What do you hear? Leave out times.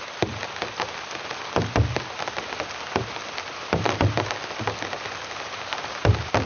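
Steady rain hissing.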